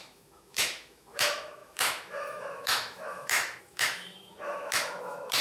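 Open palm slapping the sole of a bare foot in repeated marma-point tapping: about ten sharp slaps at an uneven pace, roughly one every half second to second.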